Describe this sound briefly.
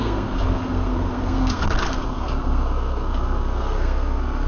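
Irisbus Citelis 12 city bus idling at a standstill: a steady low engine rumble with a steady hum.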